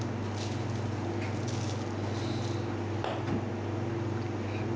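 Steady low machine hum, with faint rustling as dry seasoning is sprinkled over raw pork and one sharp click a little past three seconds in.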